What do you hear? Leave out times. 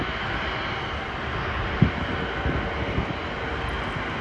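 Helicopter flying overhead: a steady low rumble of rotor and engine, with a few thumps of wind on the microphone.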